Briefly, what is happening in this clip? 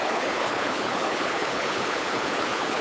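Steady rush of water from a small waterfall and the rocky stream below it.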